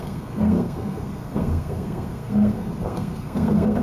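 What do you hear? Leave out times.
3D printer mechanism running, a mechanical whirring with many irregular clunks.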